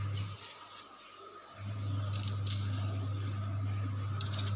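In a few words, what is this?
steel bowl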